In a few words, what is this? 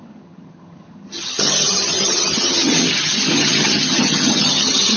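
water tap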